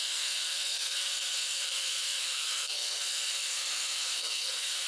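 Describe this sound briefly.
Stationary belt sander running with a steady whine while a small HPL piece is shaped against the belt.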